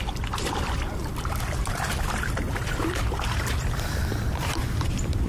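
Steady low rumble of wind on the microphone, with scattered rustles, scrapes and clicks of an angler crouching on gravelly rocks and handling a small largemouth bass at the water's edge. One sharper click comes about four and a half seconds in.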